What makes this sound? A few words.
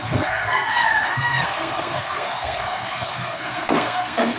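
rooster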